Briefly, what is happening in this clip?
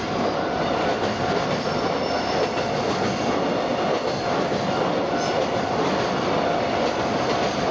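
A JR freight train of container wagons passing at speed, a steady loud rush of wheels on the rails. A level-crossing warning bell rings throughout as a steady tone.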